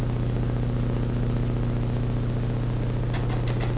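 Soft dabbing of a small paintbrush stippling oil stain onto the base of a reproduction antler, with a few faint taps near the end, over a steady low hum.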